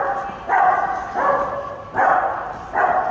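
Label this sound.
dog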